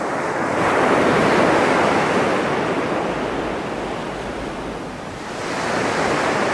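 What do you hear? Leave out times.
North Sea surf breaking on a sandy beach.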